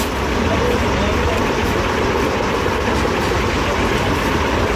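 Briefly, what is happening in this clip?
Steady background noise, a low rumble and hiss with no clear pitch, and a faint rustle of cloth as a garment is picked up and laid down.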